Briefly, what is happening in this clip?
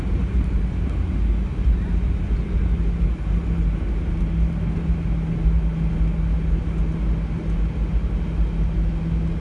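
Cabin noise of a Boeing 737-700 rolling on the ground after landing: a loud, steady rumble from its CFM56 jet engines and the airframe.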